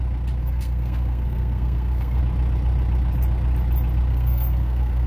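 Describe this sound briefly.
Farm vehicle engine running steadily at a constant speed.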